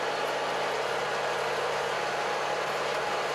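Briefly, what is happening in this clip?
Kubota 75 hp tractor's diesel engine running steadily under load while rotary tilling, heard from inside the cab.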